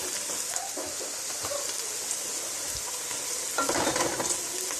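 Freshly added shredded broccoli, carrot and red cabbage sizzling in hot oil in a pot, while a spatula stirs and scrapes through it. A few quick scrapes bunch together about four seconds in.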